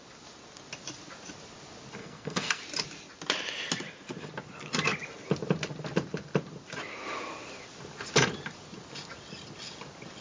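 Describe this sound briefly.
Irregular clicks, knocks and rustles of hand handling: alligator-clip leads being unclipped and clipped back onto the terminals of a small printer ink-pump motor, and the plastic printer mechanism being moved.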